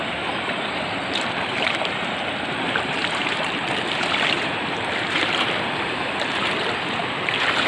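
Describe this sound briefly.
River water flowing steadily.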